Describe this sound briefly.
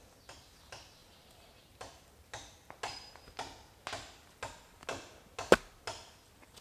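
Bare hands scooping and crumbling loose, dry forest soil.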